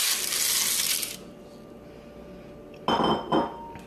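Dry, broken lasagna noodles sliding and clattering out of a bowl into a slow cooker, a dense rattle for about the first second and a half. A couple of short knocks near the end.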